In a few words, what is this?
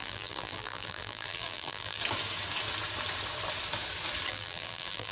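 frying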